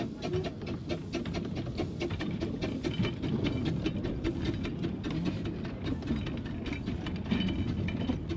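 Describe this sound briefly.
Miniature steam locomotive Sherpa hauling a train of coaches slowly past on the 12¼-inch-gauge Fairbourne Railway: a rapid, continuous run of wheel clicks and clatter from the track over a steady low rumble from the coaches.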